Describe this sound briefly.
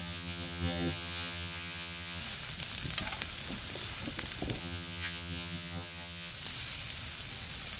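Beef intestines (gopchang and daechang) sizzling in their own fat on a round griddle pan.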